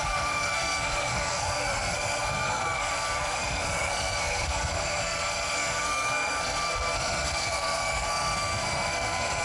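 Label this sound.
power tool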